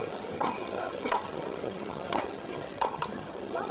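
Tennis ball struck back and forth by rackets in a quick rally: about five sharp pops, roughly one every second, over a low murmur of spectators.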